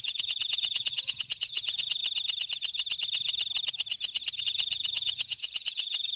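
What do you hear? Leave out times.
Walang kecek, a green leaf-winged katydid, calling.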